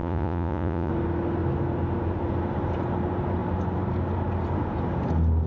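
Cabin sound of a McLaren sports car cruising at highway speed: a steady low engine drone under tyre and road noise, swelling a little near the end.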